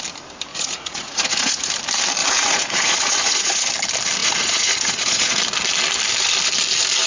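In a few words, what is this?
plastic bag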